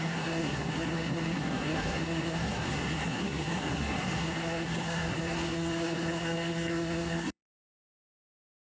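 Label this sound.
freight train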